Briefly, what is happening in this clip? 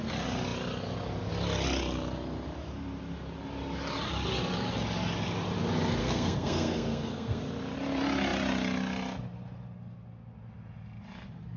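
Several Ford 302 small-block V8 race cars at full throttle on a dirt track, passing one after another.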